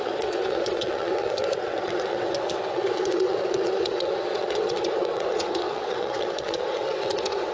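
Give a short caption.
G scale model train running along the track, a steady mechanical drone from the locomotive's motor and gears with frequent sharp clicks from the wheels over the rails.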